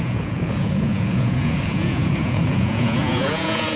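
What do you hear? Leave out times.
Several motocross bikes' engines revving hard around the track, overlapping, their pitch rising and falling again and again with throttle and gear changes.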